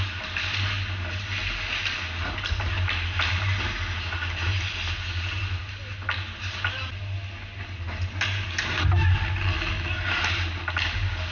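Ice hockey skates scraping and carving on the ice, with scattered sharp clacks of sticks and puck, and one loud thump about eight and a half seconds in.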